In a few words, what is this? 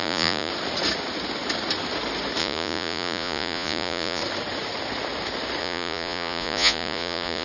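rain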